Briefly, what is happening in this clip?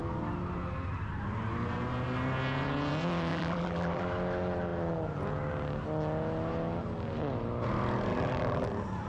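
Drift car engines revving up and down over and over, their pitch rising and falling in waves, with tires skidding and squealing on the asphalt.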